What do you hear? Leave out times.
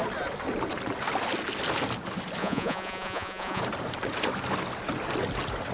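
Choppy sea waves splashing against the hull of a small boat, with wind rushing over the microphone.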